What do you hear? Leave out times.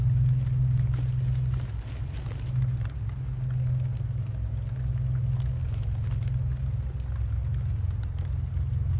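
Outdoor background with a steady low rumble and light, scattered crackling, typical of a handheld phone being moved over garden plants.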